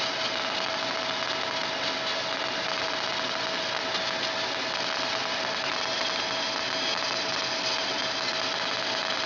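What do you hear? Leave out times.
Fiber laser marking machine running while it engraves an aluminium plate: a steady even hiss with one constant mid-pitched whine.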